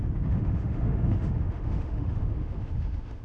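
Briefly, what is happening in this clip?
Wind buffeting the microphone of a camera mounted on a Giant Trance mountain bike, over the rumble of tyres on a dry dirt trail at downhill speed, with the bike clattering and knocking over bumps.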